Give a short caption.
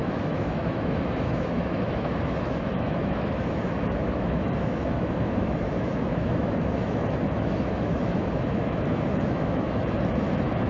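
Norfolk Southern freight train rolling across a steel railroad trestle: a steady low rumble of the cars passing, with no horn or sudden noises.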